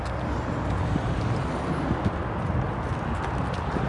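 Footsteps on asphalt pavement, faint and irregular, over a steady low outdoor rumble.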